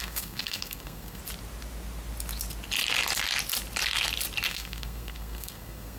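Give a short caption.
Clear-base crunchy slime squeezed, folded and stretched by hand, crackling and popping in dense bursts.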